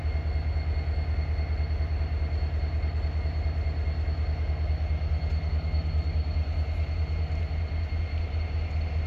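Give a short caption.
GEC-Alsthom 6FE electric locomotive's machinery running with a steady low hum and a fast, even throb.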